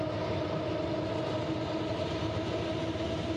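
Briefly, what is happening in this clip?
Diesel locomotives of a Southern Pacific grain train approaching and rolling onto a steel truss bridge, the rumble growing steadily louder.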